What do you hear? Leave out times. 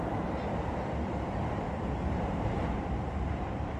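Toei 10-300 series electric subway train running underground.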